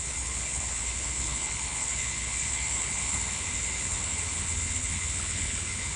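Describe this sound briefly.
Tattoo machine running steadily as the needle pulls lines, a constant electric buzz with a high whine over a low hum.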